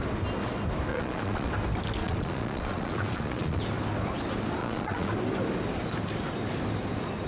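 Free-range chickens clucking in short, scattered calls, with a few sharp clicks and rustles among them.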